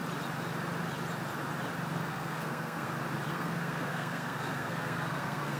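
Steady outdoor background noise with a constant low hum, and faint scattered bird chirps.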